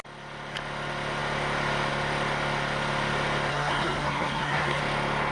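Honda EU20i inverter generator's single-cylinder four-stroke engine running steadily on LPG through a gas conversion kit, a steady hum. About a third of half a second in there is a click, and the sound drops out briefly, then comes back over about a second.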